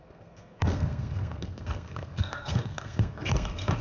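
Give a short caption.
Plastic table tennis ball clicking off rackets and the table in fast rallies, hit after hit in quick succession.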